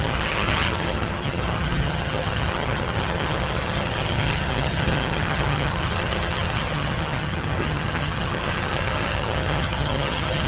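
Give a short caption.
Harpoon boat's engine running steadily under way, a low steady hum under a rush of noise.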